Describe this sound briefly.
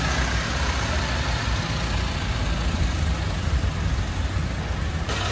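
Mitsubishi Strada pickup's diesel engine running at low speed, a steady low rumble.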